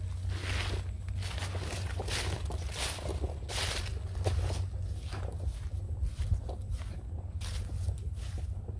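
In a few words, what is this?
footsteps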